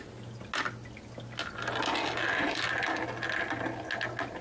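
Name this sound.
marble run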